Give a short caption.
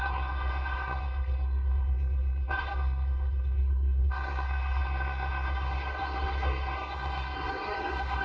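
Diesel locomotive air horn sounding as the train approaches: a long blast, a brief one, a long held blast.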